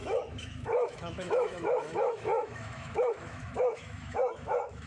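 A dog barking repeatedly and loudly, about two barks a second, with short pauses near the end. It is the alarm barking of a guard dog announcing that a visitor has arrived.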